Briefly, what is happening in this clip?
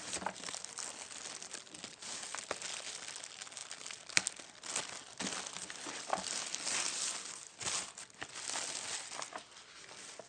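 Thin clear plastic packaging bags crinkling and rustling as hands pull and handle them around product boxes.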